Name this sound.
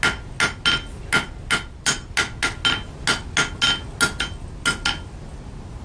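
hammer on anvil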